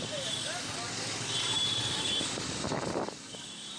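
Road and engine noise heard from inside a moving vehicle in city traffic, with indistinct voices in the background. The voices get louder briefly about three seconds in, then the sound drops quieter near the end.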